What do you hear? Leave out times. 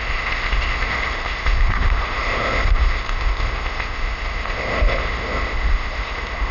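BMW parallel-twin adventure motorcycle riding over a wet gravel track, picked up by a helmet-mounted camera: muffled engine running with wind rush, and a few sharp clicks.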